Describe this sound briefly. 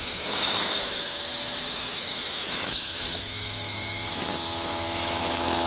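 String trimmer running continuously, its pitch rising and falling as it is throttled, with the spinning line whipping through grass.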